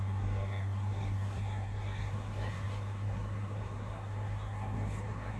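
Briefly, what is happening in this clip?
Tuk tuk's small engine running under way, heard from inside the passenger cab.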